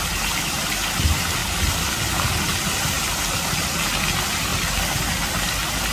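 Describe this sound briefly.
Fountain jets spraying and splashing into a lake, a steady rushing patter of falling water, with a low rumble underneath.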